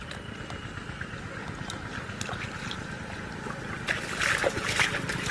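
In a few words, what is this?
water splashing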